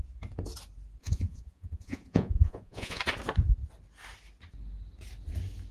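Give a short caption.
Snap-off utility knife cutting through a paper pattern on a cutting mat: quiet short scratches and clicks as the blade scores the paper.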